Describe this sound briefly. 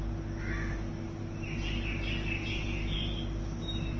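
Crows cawing several times at irregular intervals, over a steady low hum.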